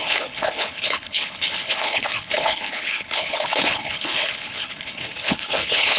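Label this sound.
bubble wrap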